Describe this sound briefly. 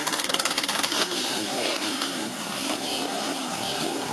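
Several motorcycle engines revving, their pitch rising and falling again and again over one another, with a crowd in the background.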